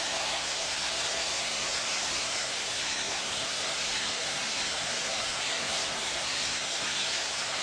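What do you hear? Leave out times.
Continuous loud hissing of the spark-spewing fountains driving a Maltese ground-firework wheel as it turns, steady with no bangs.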